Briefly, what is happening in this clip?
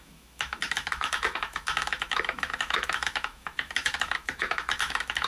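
Typing on a Whale 75 mechanical keyboard with brass plate, GMK keycaps and Infinity key Cow linear switches (UHMWPE housings, 63.5 g) lubed with Krytox 205g0. Dense runs of key clacks are broken by a few brief pauses.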